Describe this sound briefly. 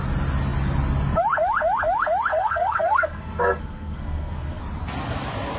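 A vehicle's low running rumble while driving.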